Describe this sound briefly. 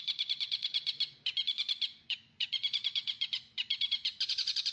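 Long-tailed shrike (cendet) singing a fast, continuous stream of high chattering notes.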